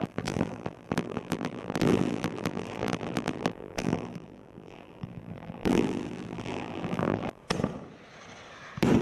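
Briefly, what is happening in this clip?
60-gram canister fireworks shells fired one after another from a mortar tube.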